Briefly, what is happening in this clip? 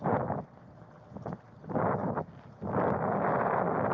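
Rustling and rubbing on a body-worn camera's microphone as the wearer walks.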